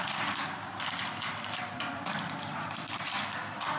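Small metal screws clicking and rattling as a hand picks through them in a plastic parts tray: irregular light ticks throughout.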